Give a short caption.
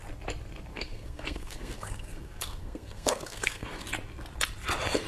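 Close-miked eating sounds: biting and chewing a sticky rice dumpling (zongzi), with many short mouth clicks and smacks throughout, over a steady low hum.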